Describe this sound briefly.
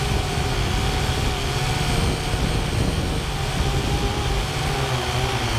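SkyMaster quadcopter drone's electric motors and propellers whirring steadily in flight, heard from the drone's onboard camera, with a whine that wavers slightly in pitch over a steady low rumble.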